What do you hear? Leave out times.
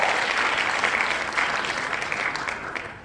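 A crowd clapping.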